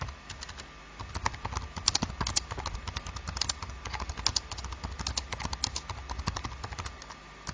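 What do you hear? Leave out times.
Typing on a computer keyboard: scattered, irregular keystrokes over a faint steady hum.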